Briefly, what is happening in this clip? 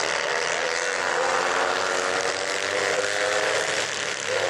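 Several 2CV-class kart cross karts, each powered by a 602 cc Citroën 2CV air-cooled flat-twin engine, racing past on a dirt track, their overlapping engines revving and changing pitch.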